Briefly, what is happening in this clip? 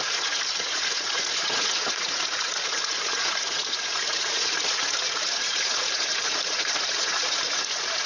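Shallow forest stream running over boulders: a steady rush of water.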